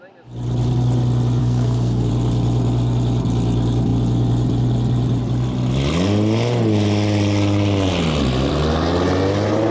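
Engines of a 2JZ-swapped BMW 335i and a built Audi RS3 running steadily as the two cars roll at low speed; about six seconds in the engine note rises and falls, then climbs steadily as the cars accelerate away.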